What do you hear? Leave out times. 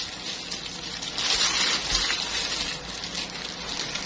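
Wet squishing and plastic rustling as a bag-covered hand kneads salted fish pieces into sticky black tapai in a metal pan.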